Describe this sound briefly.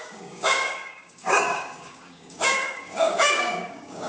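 Street dog barking.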